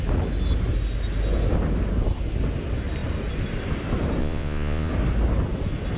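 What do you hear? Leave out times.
Strong wind buffeting the microphone with a low rumble, over the steady wash of ocean surf breaking on the beach.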